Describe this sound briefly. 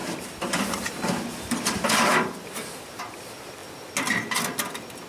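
Thin titanium sheet-metal parts of a Seek Outside wood stove clinking and scraping as the stove is put together and the stovepipe collar is set into its top plate. A string of separate knocks and scrapes.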